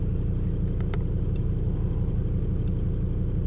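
Volvo S60 D5's five-cylinder turbodiesel idling with a steady low rumble, with a couple of faint clicks about half a second in.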